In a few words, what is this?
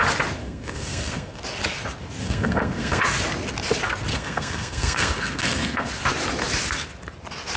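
rustling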